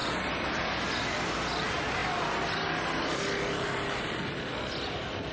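City street traffic: a steady rush of passing cars and motor engines.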